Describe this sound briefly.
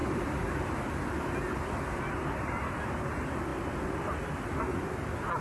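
Low steady ambient hum.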